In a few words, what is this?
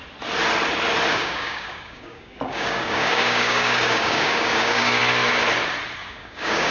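power tool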